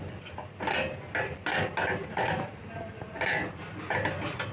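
Screws and bolts with washers being tightened on a ceiling fan's metal mounting parts: a string of light metallic clicks and clinks at irregular intervals.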